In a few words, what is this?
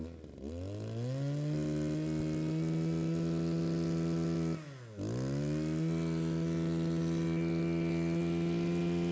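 brush cutter engine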